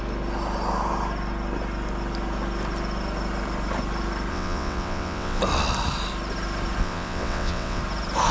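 An engine running steadily with a low, even drone. Three brief rustling noises come over it: about a second in, near six seconds and just before the end.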